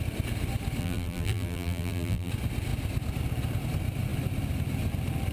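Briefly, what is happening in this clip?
Harley-Davidson motorcycle's V-twin engine running as the bike rides in traffic, its steady note shifting a few times with road speed.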